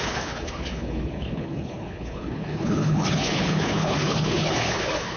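Panasonic NA-FD85X1 top-load inverter washing machine agitating a soapy load: water churning and sloshing over a low motor hum. It comes in surges, loud at first and fading after about a second, swelling again about two and a half seconds in and easing near the end, as the wash action starts and stops in turns.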